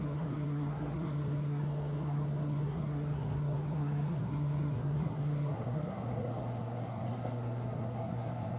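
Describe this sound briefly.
Heavy machinery's diesel engine running steadily with a constant hum.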